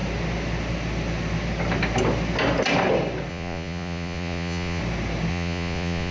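Excavator engine running steadily. About two seconds in, a short, rough crackling burst lasting about a second and a half as the bucket presses down on the solid tyre to force it onto the rim.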